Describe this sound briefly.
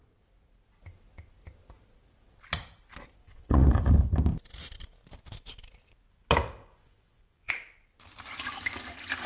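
Kitchen food-preparation sounds in quick succession.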